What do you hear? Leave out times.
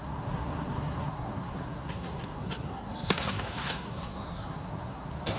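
Bayou-side ambience: a steady high insect buzz over a low background rumble.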